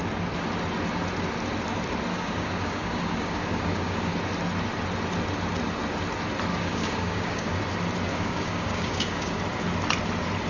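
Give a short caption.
A pot of noodle soup boiling on the stove: a steady bubbling hiss with scattered small pops, over a steady low hum.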